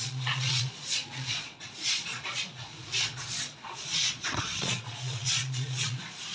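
Paste brush worked over a plaster wall in short repeated swishes, two or three a second, as wallpaper paste is spread. A low steady hum comes and goes underneath, and there is one sharp click about four and a half seconds in.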